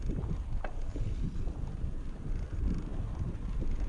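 Wind buffeting an action camera's microphone over the rumble of mountain bike tyres rolling on a grassy dirt track, with a few short rattles and clicks from the bike.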